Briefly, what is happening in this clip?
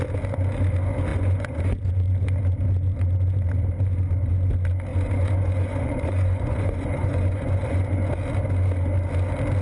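Steady low rumble of wind and road vibration picked up by a seat-post-mounted GoPro Hero 2 on a moving bicycle.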